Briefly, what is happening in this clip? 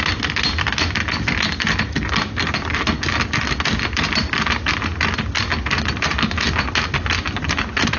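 Screwdriver turning the retaining screws of a wall outlet.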